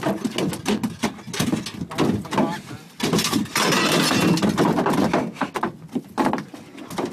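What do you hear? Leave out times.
Halibut being hauled aboard and thrashing on the boat deck: a busy run of knocks and thumps.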